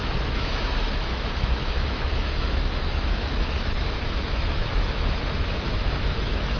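Heavy rain pouring down in a steady, loud, even hiss, with a deep rumble underneath.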